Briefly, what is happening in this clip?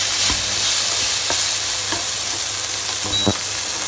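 Chicken pieces sizzling in a nonstick wok while a spatula stirs and scrapes them.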